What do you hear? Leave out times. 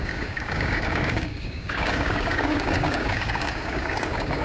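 Mountain bike rolling fast down a dirt trail: a continuous rumble of tyres over the ground with wind noise, easing briefly a few times.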